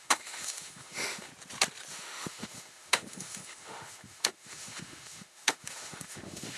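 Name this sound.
ice bar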